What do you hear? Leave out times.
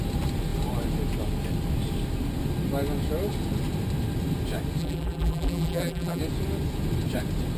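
Airbus airliner cockpit noise while taxiing with the engines at idle.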